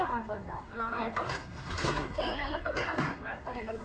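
Kitchen clatter of steel utensils and containers clinking as jars are handled on the shelves, with sharp clinks about three seconds in, over a woman talking.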